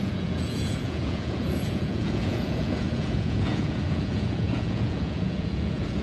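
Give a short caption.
Freight train of oil tank cars rolling steadily past, a constant rumble with the wheels clicking over the rail joints.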